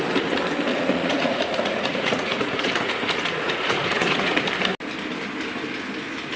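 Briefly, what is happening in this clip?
Bachmann OO gauge Class 56XX tank locomotive model running on the layout: its small electric motor whirs, the pitch rising and falling with speed, and its wheels click over rail joints and points.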